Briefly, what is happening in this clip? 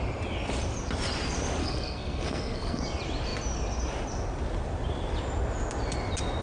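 Woodland ambience: scattered sharp ticks and short bird chirps over a steady outdoor background.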